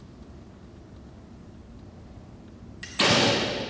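Olympic recurve bow shot about three seconds in: a brief click, then the string is released and the arrow leaves the bow. The sharp sound fades away over most of a second.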